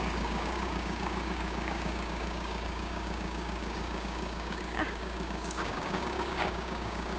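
Volkswagen T5 Transporter van's engine idling with a steady low hum, with a few faint ticks over it in the second half.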